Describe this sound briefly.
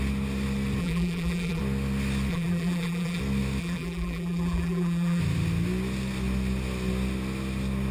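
Jet ski engine running steadily at speed.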